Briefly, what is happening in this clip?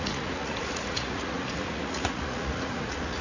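Forks and spoons clicking against plates as chowmein noodles are eaten, a few sharp clicks scattered over a steady low hum.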